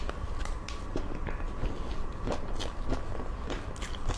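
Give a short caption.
Close-miked eating sounds: biting and chewing spoonfuls of a whipped-cream sponge cake topped with green grapes, with wet mouth clicks at irregular intervals.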